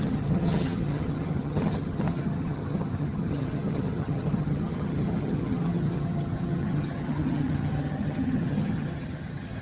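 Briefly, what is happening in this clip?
City bus engine and road noise heard from inside the cabin while riding.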